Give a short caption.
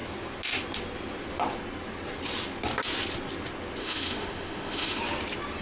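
Kitchen knife cutting watermelon into pieces: quiet cutting with a few sharp taps of the knife.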